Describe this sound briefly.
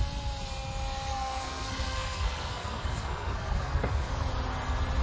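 Sky Surfer RC power glider's brushless electric motor and pusher propeller whining steadily in flight, the whine shifting slightly in pitch, under heavy wind rumble on the microphone.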